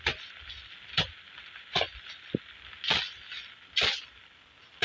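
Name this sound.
hoe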